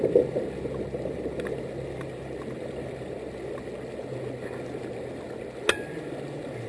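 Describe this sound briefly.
Creek rapids rushing steadily.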